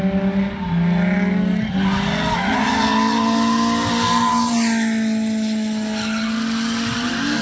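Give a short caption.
Drift car engine revving up and dropping back again and again through slides, with tyre skid noise.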